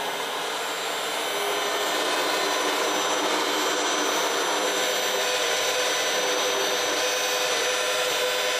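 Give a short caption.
Fanuc Alpha-T14iA Robodrill drilling and tapping center running a program: a steady machine whine made of several held tones.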